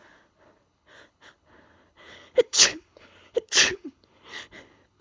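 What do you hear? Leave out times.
A person sneezing over and over in a sneezing fit.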